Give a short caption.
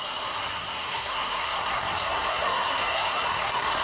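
Tractor-mounted pneumatic post-driving rig running: engine and air compressor with a steady mechanical knocking.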